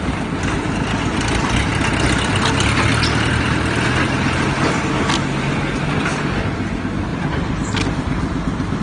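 Engine of a concrete mixer pump running steadily while it pumps concrete through the delivery pipeline, its hum a little stronger in the middle. A few sharp clicks sound over it.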